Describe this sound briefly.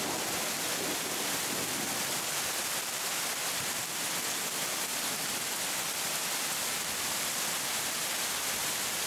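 Hail and rain pelting down in a loud, steady hiss.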